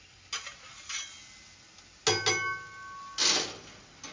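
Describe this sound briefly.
Metal spatula clanking and scraping on a Blackstone flat-top griddle while sausages and onions are moved around, over a low sizzle.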